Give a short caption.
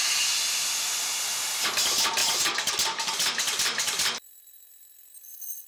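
Metalworking machinery rolling and cutting platinum strip.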